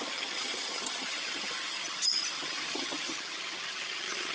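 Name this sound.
ambience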